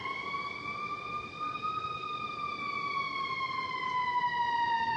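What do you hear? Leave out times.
Fire engine siren wailing in one slow cycle.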